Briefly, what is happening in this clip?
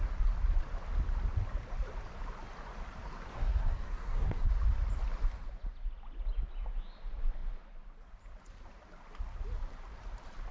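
Stream water running steadily over a riffle, with irregular low rumbles on the microphone.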